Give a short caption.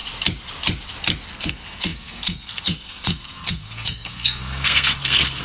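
Hammer blows knocking the old rusted angle-iron lintel loose from the brickwork.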